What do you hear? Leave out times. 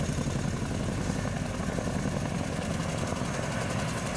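Boeing CH-47F Chinook's tandem rotors turning at speed on the ground: a steady, rapid chop of blade beats over the aircraft's turboshaft engines.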